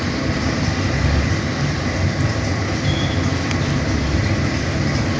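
Gas stove burner flame under a pot of water, giving a steady low rumble.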